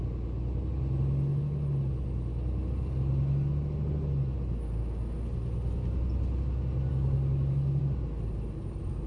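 Bus engine and drivetrain heard from inside the passenger cabin: a steady low rumble with a hum that comes and goes, and a faint high whine that slowly rises and falls. The low engine note eases off about seven and a half seconds in.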